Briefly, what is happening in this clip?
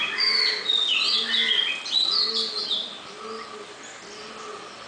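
Red-whiskered bulbuls calling: two bouts of quick, high, falling chirpy notes.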